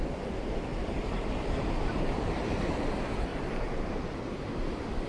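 Surf breaking and washing on a sandy beach, a steady rush, with wind buffeting the microphone.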